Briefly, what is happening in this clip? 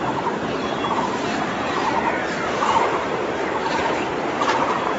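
A bird calling near the microphone.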